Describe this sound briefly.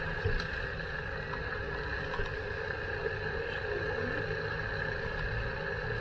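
Steady riding noise from a moving bicycle.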